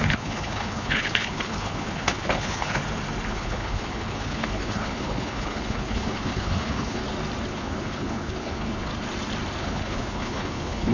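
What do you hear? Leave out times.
Muddy floodwater in a drainage ditch trickling and gurgling as it flows into a drain inlet.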